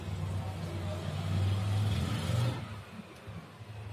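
A road vehicle passing by: a low rumble that builds for about two and a half seconds and then fades away.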